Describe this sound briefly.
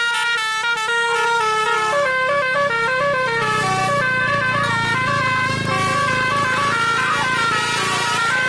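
Roof-mounted multi-trumpet telolet air horns playing a tune: several horn tones at once, stepping quickly from note to note without a break.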